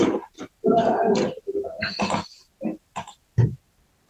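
A faint, muffled voice in short broken snatches, like quiet muttering or grunting, with a few short sharp sounds near the end.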